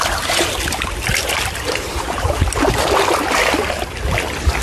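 Water sloshing and splashing as a person wades through muddy floodwater among bushes, with irregular small splashes and crackles over a low rumble.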